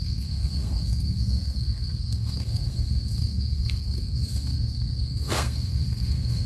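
Steady high-pitched drone of insects calling in the forest, over a low rumble. There are a few faint clicks, and one sharper click about five seconds in, from a small knife trimming mushrooms.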